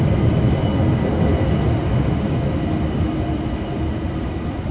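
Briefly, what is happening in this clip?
ÖBB Railjet passenger train rolling past on a station track, its wheels running over the rails with steady high squealing tones.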